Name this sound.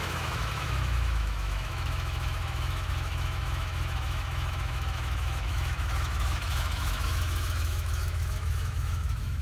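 car engine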